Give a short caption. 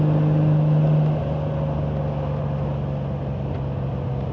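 Honda Gold Wing GL1500's flat-six engine running at steady cruise.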